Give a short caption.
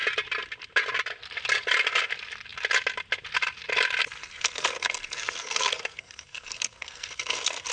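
Snail shells clattering into a metal cooking pot as they are tipped and scooped out of a woven bamboo basket.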